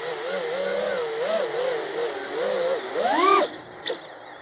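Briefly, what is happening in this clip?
The brushless motors and propellers of a Holybro Kopis II FPV racing quadcopter, whining in flight.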